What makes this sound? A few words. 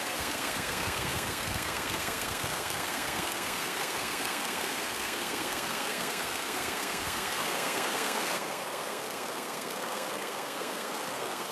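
stream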